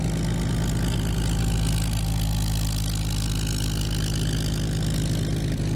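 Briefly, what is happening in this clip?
WWII fighter planes' piston engines running steadily as the planes taxi, a red-tailed P-51 Mustang among them.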